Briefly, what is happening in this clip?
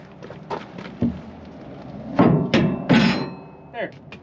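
Metal-on-metal knocks and bangs as a fifth-wheel prep kit mount is struck to pop it into place in the truck frame: a string of irregular hits.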